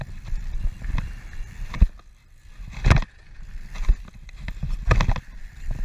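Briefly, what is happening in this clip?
Mountain bike ridden fast on a dirt trail: wind rushing over the camera microphone and the tyres rolling.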